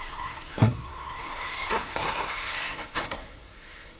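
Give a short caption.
Electric RC car on a Tamiya TL-01 chassis driven in several short spurts on concrete, its motor and gears rising in each run.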